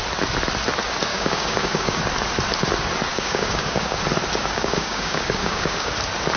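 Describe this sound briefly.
Steady rain falling, a dense patter of many drops striking nearby surfaces.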